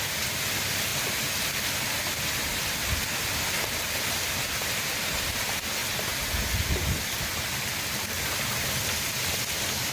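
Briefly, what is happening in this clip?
Heavy wind-driven rain pouring in a severe windstorm: a loud, steady, dense hiss of rain on the ground, roof and foliage.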